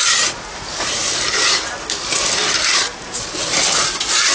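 Metal pizza peel scraping repeatedly across the stone floor of a hot pizza oven as the pizza is moved and turned, in short strokes about a second apart.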